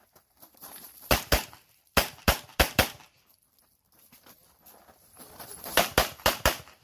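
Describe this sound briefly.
Glock 34 Gen 5 9mm pistol fired in rapid strings.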